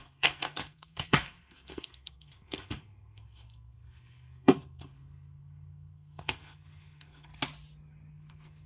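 Plastic video cases being handled on a hardwood floor: a quick run of clicks and knocks as a case is opened and moved, then a few single clacks as cases are picked up and set down.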